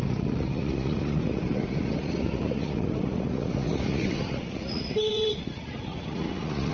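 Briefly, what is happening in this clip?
Steady engine and road noise from riding in traffic on a busy street.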